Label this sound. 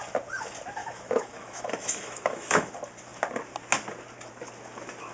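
puppy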